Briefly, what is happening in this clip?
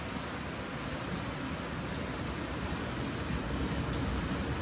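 Steady hiss of rain with the low rumble of a Trenitalia Rock double-deck electric train moving off slowly.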